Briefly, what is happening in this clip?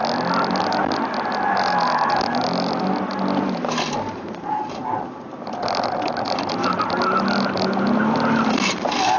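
Nissan 370Z's V6 engine heard from inside the cabin, its pitch repeatedly rising and falling as the car is driven hard at low speed through tight turns, with tyres squealing in the corners.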